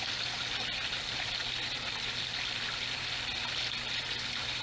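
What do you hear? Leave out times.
Steady trickling water from a backyard koi pond, with a low steady hum underneath.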